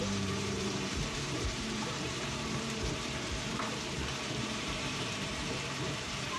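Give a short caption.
Squid rings and chunks of fish sizzling steadily in olive oil in a frying pan.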